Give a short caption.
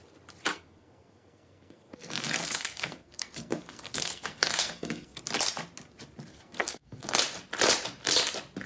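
Hands pressing and kneading slime: a fast, irregular run of sticky clicks, pops and crackles.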